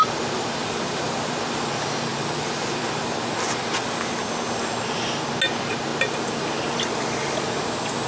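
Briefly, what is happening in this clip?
Glass mason jars and their metal lids clinking as they are handled and set down on a wooden board.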